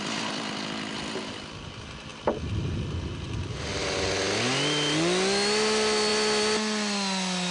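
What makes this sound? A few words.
chainsaw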